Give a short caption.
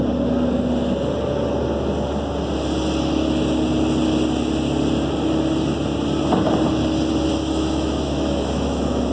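Kobelco SK135SR excavator's diesel engine and hydraulics running under load while digging and swinging, the engine and hydraulic note stepping up and down as the controls are worked. A few light knocks are heard along the way.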